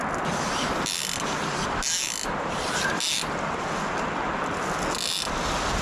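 Fly reel's click-and-pawl drag ratcheting in four short bursts, the second the loudest.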